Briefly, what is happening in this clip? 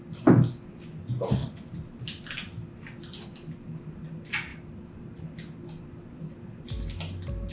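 Scattered short clicks, crackles and rustles of sticky tape being pulled from a desk dispenser, torn off and pressed onto cardboard fins and a plastic bottle.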